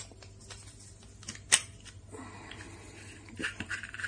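Small handling clicks and one sharp click, then a rough scraping rub as an old metal E27 screw cap is twisted off an LED bulb's plastic body, gripped with a black plastic lamp socket.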